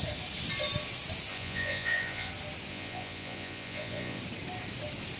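Steady hiss of heavy thunderstorm rain, with a few faint short pitched sounds and a slight swell about two seconds in.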